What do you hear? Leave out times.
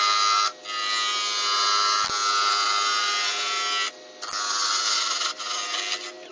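Lathe tool cutting a spinning cherry blank on a Laguna 15/24 wood lathe, rough-turning it round: a loud, rough hiss of shavings coming off, over the lathe's steady whine.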